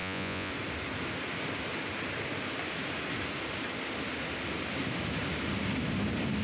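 Steady hiss of rain falling during a storm, swelling a little with a low rumble near the end.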